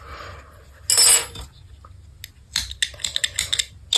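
Yarn rustling briefly as it is drawn through while tying off, then a quick run of about ten light clicks and taps from a crochet hook and scissors being handled on a wooden table.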